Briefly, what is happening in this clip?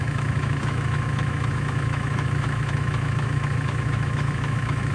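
JCB 531-70 Agri Super telehandler's diesel engine idling steadily, heard first from inside the cab.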